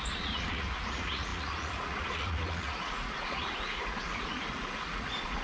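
A river stream flowing with a steady hiss, while small birds chirp repeatedly with short high calls.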